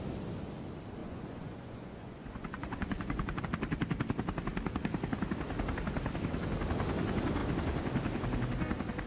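Rushing noise, then from about two and a half seconds in a fast, even rotor chop like a helicopter's that grows louder and keeps going.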